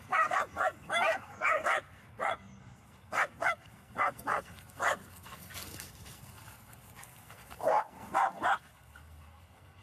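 Dog barking during rough play with other dogs: a quick run of short, sharp barks over the first five seconds, then two or three louder barks about eight seconds in.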